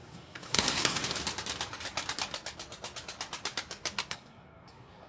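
Pigeons' wings flapping: a quick run of wingbeats, about eight a second, that starts suddenly and loudest about half a second in and cuts off about four seconds in.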